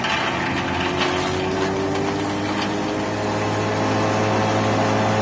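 Morbark M6 wood chipper running empty, its engine and chipper drum turning steadily, the engine pitch rising slightly about halfway through.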